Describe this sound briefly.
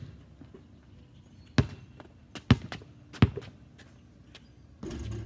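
Basketball bouncing on pavement, dribbled in several sharp single bounces spaced unevenly.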